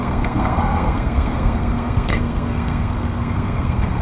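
Low steady rumble with a thin faint hum, broken by a single sharp click a little over two seconds in.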